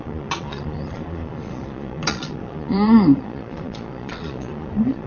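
Spoons and forks clinking now and then against plates and bowls during a meal, a few sharp separate clinks. A short voice sound about three seconds in.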